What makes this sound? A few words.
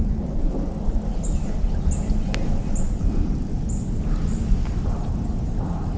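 bird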